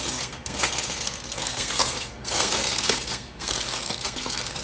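Aluminium foil crinkling and rustling as hands fold and crimp it shut over a tray, in uneven crackly bursts.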